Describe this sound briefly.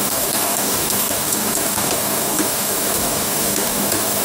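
Computer keyboard keystrokes.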